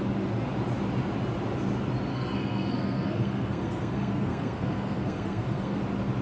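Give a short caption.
R142 subway train running into the station and slowing to a stop: a steady loud rumble of wheels and propulsion with a low hum.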